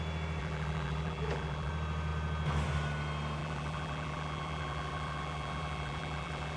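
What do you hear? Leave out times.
Scania G 82 M turntable-ladder fire truck's diesel engine running steadily while the ladder and outrigger hydraulics are worked.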